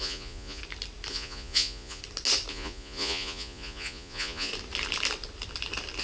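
Thin clear plastic bag crinkling and crackling as hands unwrap a tiny RC car from it, with two sharp clicks about one and a half and two seconds in, the second the loudest.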